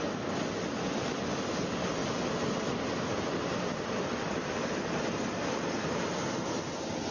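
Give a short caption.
Hot-air balloon's propane burner firing in one long continuous blast, heating the air in the envelope: a loud, steady rushing noise that starts abruptly and holds without a break.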